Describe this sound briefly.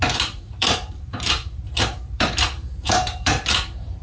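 Block of eucalyptus wood cracking as a bench press squeezes it.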